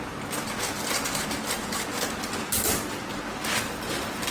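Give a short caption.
Small plastic instant-noodle masala sachets being handled and snipped open with scissors: crinkling and a few sharp clicks.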